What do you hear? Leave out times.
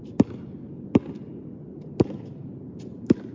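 A basketball bouncing on a hard outdoor court.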